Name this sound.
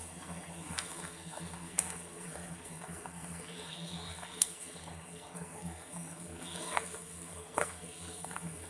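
hoe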